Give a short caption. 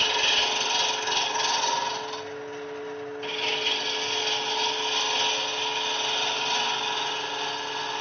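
Wood lathe running with a steady hum while a bowl gouge faces off the spinning bowl blank.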